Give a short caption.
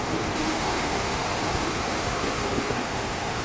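Steady rush of water pouring from a garden tap into a brimming plastic bucket, splashing and spilling over the rim.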